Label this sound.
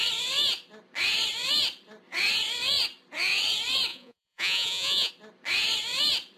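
armadillo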